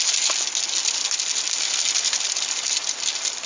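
Gravy granules shaken from a tub into a pot of stew, a steady light pattering hiss, with sharp crackles from a wood fire, the loudest about one and a half seconds in.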